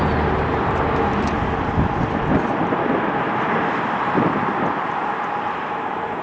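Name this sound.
jet aircraft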